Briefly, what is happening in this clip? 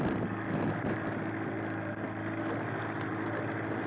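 A 1995 15 hp Mariner two-stroke outboard running steadily at low trolling speed, a constant low drone.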